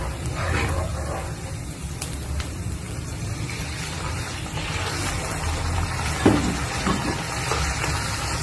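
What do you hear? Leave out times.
Minced garlic frying in oil in a nonstick pan, stirred with a wooden spatula that knocks and scrapes against the pan.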